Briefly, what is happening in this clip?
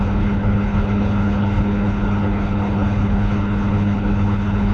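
Light aircraft's piston engine and propeller in cruise flight, heard inside the cockpit: a loud, steady, unchanging drone.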